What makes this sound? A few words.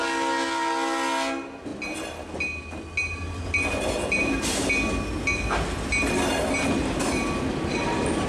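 freight train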